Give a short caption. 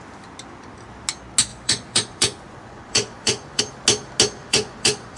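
Claw hammer striking a steel rod driven into a wax-packed pilot bearing bore in the rear of a crankshaft.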